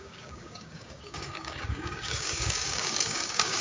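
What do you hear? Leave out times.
Inline skate wheels rolling on an asphalt road.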